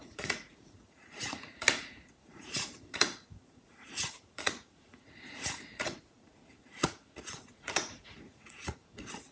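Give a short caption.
Pokémon trading cards slid against one another as they are flipped one by one from the front of a small hand-held stack to the back.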